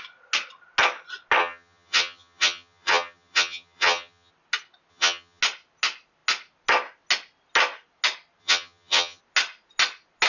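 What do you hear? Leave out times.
Hammer striking a steel dog tie-out stake on a concrete slab.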